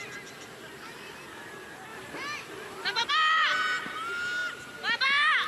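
Excited high-pitched shouting and screaming: several drawn-out yells, the loudest about three seconds in and again near the end.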